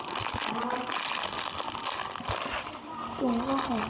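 Plastic wrapping crinkling in bursts as a small toy is handled close to the microphone.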